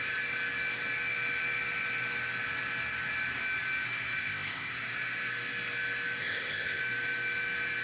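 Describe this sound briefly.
N scale model diesel freight train running steadily: a constant hum with a high steady whine from the locomotives' ESU sound decoders and motors, along with the cars rolling on the track.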